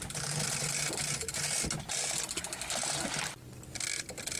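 Big-game fishing reel giving line against its drag as a hooked fish runs: a fast ratcheting whir that comes in surges, dropping back about three and a half seconds in before picking up again.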